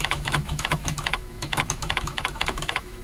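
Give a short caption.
Computer keyboard typing.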